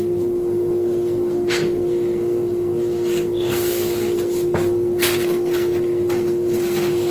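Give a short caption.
A steady low hum, one unchanging tone, under faint rustling and a few light clicks of handling.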